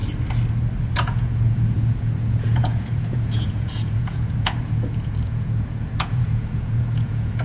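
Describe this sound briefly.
Scattered light clicks of a small hand tool on metal as the transmission's internal filter bolts are run in by hand, irregular rather than a ratchet's rhythm, over a steady low hum.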